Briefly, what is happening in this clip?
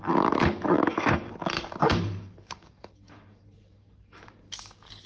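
Close handling noises of balloons and slime.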